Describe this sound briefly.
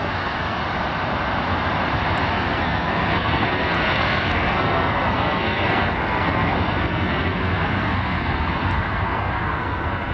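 Embraer 195 airliner's two GE CF34-10E turbofan engines at takeoff power during the takeoff roll. It is a jet roar with a fan whine that glides slowly in pitch.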